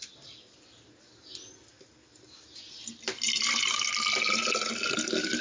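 Coffee being poured from a pot into a thermos flask. After near silence, a light knock about three seconds in, then the pour starts, its tone rising steadily in pitch as the flask fills.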